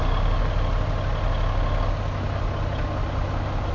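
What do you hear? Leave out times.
Heavy diesel engines running steadily: a Kenworth log truck and a log loader working close by, giving a constant low hum.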